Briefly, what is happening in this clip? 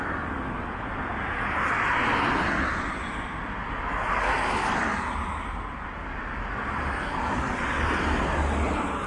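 Street traffic on a wide city avenue.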